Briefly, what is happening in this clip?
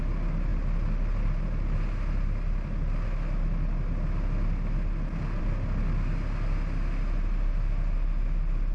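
Wind rushing over an outside-mounted camera on a Cessna 172 floatplane gliding with its engine throttled to idle, a steady loud rush.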